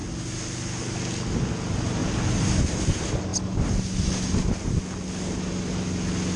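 Wakeboard carving through a boat's wake, with water rushing and spraying and wind buffeting the handle-mounted camera's microphone. Under it is the steady drone of the tow boat's inboard engine.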